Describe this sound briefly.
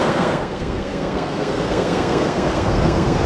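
Sea surf washing in and out in long surges that swell and fade, with wind buffeting the microphone.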